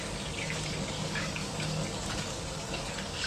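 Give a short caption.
Chunks of striped bass frying in hot oil in a large round pan: a steady sizzle with scattered crackles and pops.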